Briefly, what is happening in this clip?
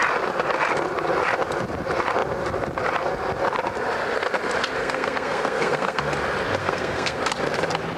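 Skateboard on concrete: the wheels rolling with a rough, continuous noise, broken by many sharp clicks and clacks of the board.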